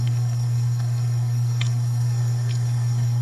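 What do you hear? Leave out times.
A few sharp clinks of ceramic dishes, a small bowl and plates knocked while eating by hand.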